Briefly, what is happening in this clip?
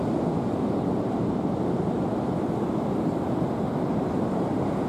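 Ocean surf on the shore: a steady, unbroken wash of noise, with wind on the microphone.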